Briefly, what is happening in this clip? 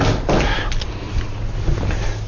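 Cardboard boxes being handled.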